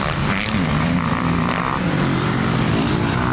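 Motocross bike engines revving on the track, their pitch rising and falling with the throttle, with a rising rev near the end.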